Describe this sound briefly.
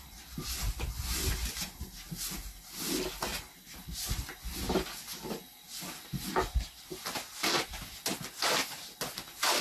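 Thin wooden rolling pin knocking and rolling on a wooden board as flatbread dough is rolled out, with a series of light clicks and taps.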